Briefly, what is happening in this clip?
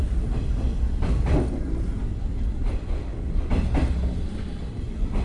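Cabin sound of a JR 113 series electric train running: a steady low rumble of wheels and running gear, with rail-joint clacks coming through at intervals.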